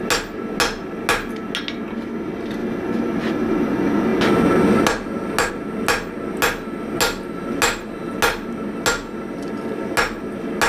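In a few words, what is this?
hammer on anvil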